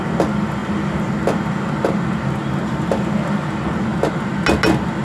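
A black spoon stirring tomato sauce in a nonstick wok, with short knocks of the spoon against the pan every second or so, two loudest close together near the end, over a steady low hum.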